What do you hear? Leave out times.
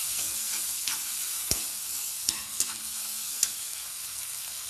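Onions, green chillies and curry leaves sizzling in hot oil in an iron kadai, stirred with a metal spatula that clicks and scrapes against the pan.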